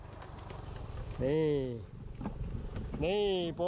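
Wind buffeting the microphone in a low, rumbling haze, broken by a man's short spoken bursts.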